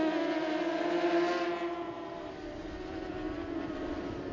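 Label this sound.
motorcycle engine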